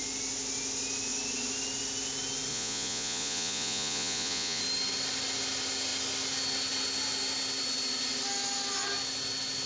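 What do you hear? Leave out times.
CNC tenon and slot machine running.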